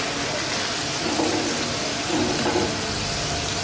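Hot oil sizzling steadily around breaded fish fingers deep-frying in a pan, still bubbling after the burner has been switched off.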